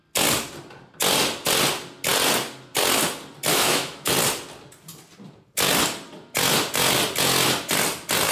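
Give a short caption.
Kobalt pneumatic air hammer with a chisel bit hammering at the steel rivets of a school bus's interior side panels to cut them out.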